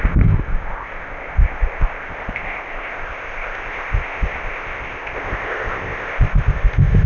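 Shallow sea water sloshing and lapping close to the microphone, with wind buffeting the microphone in low rumbling gusts. The gusts are heaviest near the start and again near the end.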